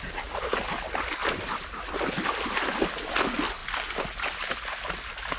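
Footsteps sloshing and splashing through shallow swamp water, with vegetation brushing against clothing, in an uneven walking rhythm.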